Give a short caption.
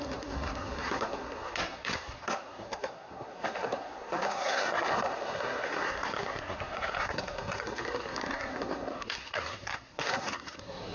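Skateboards rolling on concrete, the wheels rumbling.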